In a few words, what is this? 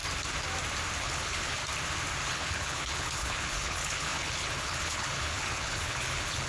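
ambience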